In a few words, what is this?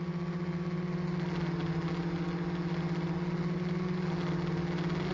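drone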